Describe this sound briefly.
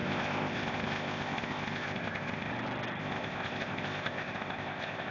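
Two Wheel Horse garden tractor engines running hard under load as the tractors pull against each other.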